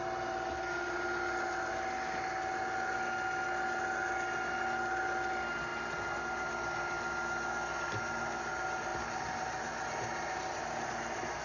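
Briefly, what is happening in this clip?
Litter-Robot 3 automatic litter box running its cleaning cycle.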